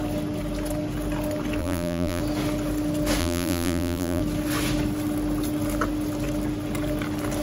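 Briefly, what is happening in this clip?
A steady mechanical hum holding one pitch, over a low rumble, with a few faint light clicks and taps.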